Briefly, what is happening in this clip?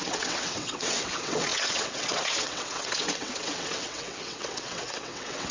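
Crunchy hard-shell tacos being chewed.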